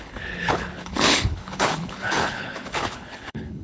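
Footsteps crunching in snow on a hiking trail, five steps about half a second apart, the second the loudest, made by a hiking boot fitted with a rubber slip-on snow traction device.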